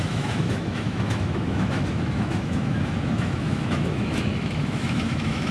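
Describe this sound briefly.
Long freight train of covered sliding-wall wagons rolling steadily past, a continuous rumble of steel wheels on rail with clickety-clack over the rail joints.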